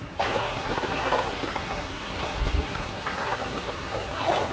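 Shallow creek water sloshing and splashing around wading legs: a steady wash with many small splashes.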